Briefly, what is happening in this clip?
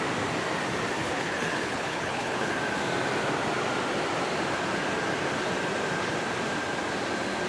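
Bombardier Innovia Monorail 300 train of São Paulo Metro Line 15 pulling into a station on its rubber tyres.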